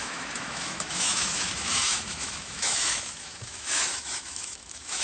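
Rustling and scuffing of people moving about: footsteps on earth and clothing brushing, in a handful of short swishes, the loudest about two and three seconds in.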